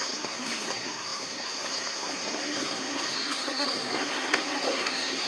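Steady high-pitched insect chorus drone, with a few faint clicks underneath.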